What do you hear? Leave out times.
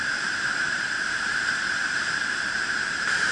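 River in flash flood, fast turbulent water churning below a bridge.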